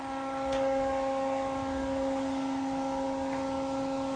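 Hydraulic power unit of an automatic honing machine running with a steady, even hum, and a single sharp click about a second in.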